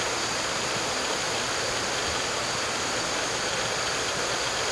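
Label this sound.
ambient noise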